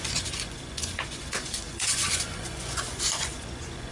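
Die-cut cardstock ephemera pieces handled and shuffled by hand: light paper rustling with a few scattered sharp ticks and flicks, the sharpest about two seconds in.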